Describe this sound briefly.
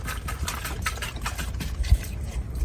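Water pouring from a plastic bottle into a stainless steel pot, splashing and trickling.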